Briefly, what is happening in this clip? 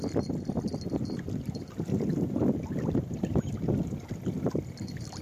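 Gusty wind buffeting the microphone over water lapping and splashing, an uneven low rumble throughout.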